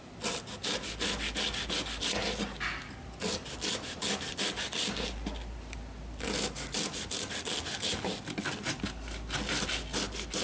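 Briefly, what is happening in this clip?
A kitchen knife slicing thin slices of banana stem on a plastic cutting board.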